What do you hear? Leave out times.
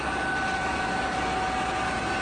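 Van Norman No. 24 universal milling machine running, a steady mechanical hum with two steady whining tones from the spindle drive. The spindle turns smoothly with no extra noise, a sign of sound bearings and gearing.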